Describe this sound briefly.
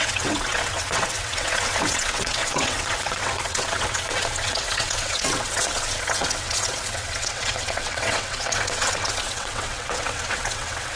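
Cornflour-and-egg-coated chicken strips deep-frying in hot oil in a kadhai.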